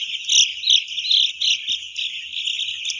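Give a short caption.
A huge flock of young broiler chicks peeping all at once: a dense, continuous chorus of high, quickly falling cheeps.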